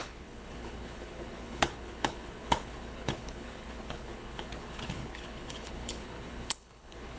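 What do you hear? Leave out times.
Scattered sharp clicks and ticks of a small screwdriver and fingers working screws out of a Syma X8C quadcopter's plastic arm, about seven in all.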